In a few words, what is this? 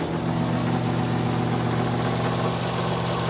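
car engine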